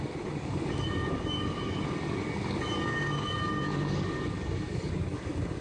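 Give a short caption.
Fire trucks and heavy street traffic passing.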